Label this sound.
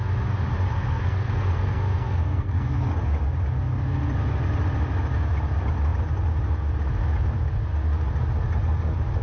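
race truck engine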